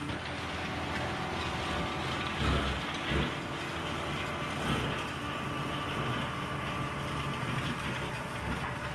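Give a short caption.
John Deere 4066R compact tractor's diesel engine running under load while its PTO flail mower shreds tall weeds and brush, a steady shredding noise.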